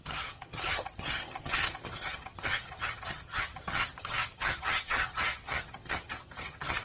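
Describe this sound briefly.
Paintbrush spreading a glue-and-glitter mix over paper.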